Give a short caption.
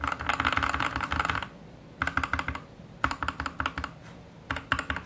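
GK61X mechanical keyboard with lubed and filmed Gateron Red Ink V2 linear switches, a stainless steel plate and DSA keycaps, resting on a felt desk mat.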